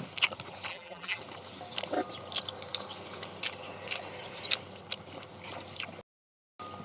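Close-up eating sounds: people chewing mouthfuls of stir-fried pork and rice, with many short wet mouth clicks and the odd light click of chopsticks on steel bowls. The sound cuts out completely for about half a second near the end.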